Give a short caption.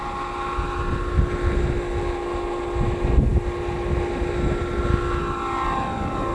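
Electric Align T-Rex 500E RC helicopter in flight.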